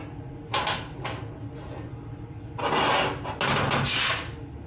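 Clatter of small metal tools and parts being handled on a workbench: two sharp knocks about a second in, then a scraping rustle and a louder clack with a short rattle past the three-second mark.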